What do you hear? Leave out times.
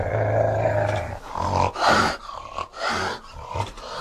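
A small spotted wild cat growling in a low steady rumble.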